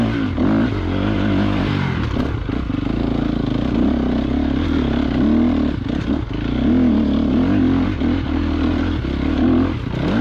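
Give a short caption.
Enduro motorcycle engine being ridden off-road.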